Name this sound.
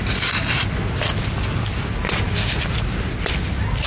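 digging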